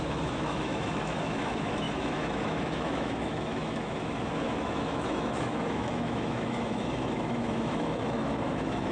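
Diesel engine of an articulated tanker lorry running steadily as it drives slowly across a yard and turns.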